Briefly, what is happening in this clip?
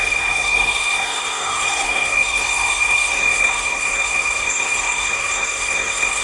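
Mitre saw running and slowly cutting through aluminium box tube: a steady high-pitched whine.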